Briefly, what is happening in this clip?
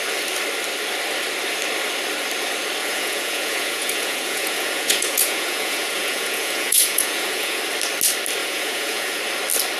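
Fire of dry twigs and branches burning with a steady soft hiss.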